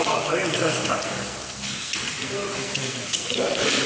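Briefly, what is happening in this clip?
Metal rope-access hardware being handled: carabiners and devices clicking and clinking in short, irregular taps, with rope and harness rustling. Indistinct voices run underneath.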